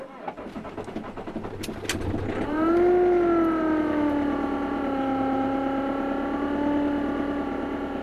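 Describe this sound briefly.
Van engine cold-started at about minus 20 degrees. After a faint steady hum.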